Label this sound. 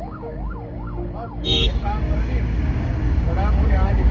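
ambulance siren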